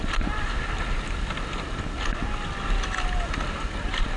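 Racing coxed eight under way: short knocks from the oars working in their oarlocks, the strongest coming about every two seconds with each stroke, over the rush of water along the hull and wind on the microphone.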